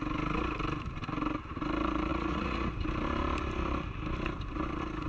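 Enduro motorcycle engine running under throttle, easing off briefly a few times.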